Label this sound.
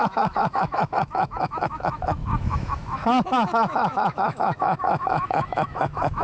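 laughter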